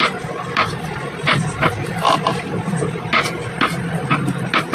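Kitchen knife cutting a block of firm tofu into cubes on a wooden cutting board: sharp taps of the blade striking the board, about two a second and unevenly spaced.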